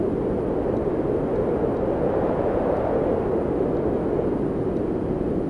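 Steady low rumbling noise with no distinct events, cutting off abruptly at the end.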